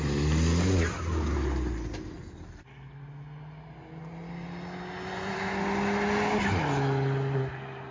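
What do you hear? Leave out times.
Ford Fiesta ST180's turbocharged 1.6-litre four-cylinder engine being driven hard, revs climbing several times and dropping back at gear changes, over road and wind noise. The car is running on a freshly replaced driveshaft, the inner CV joint knock gone from that side.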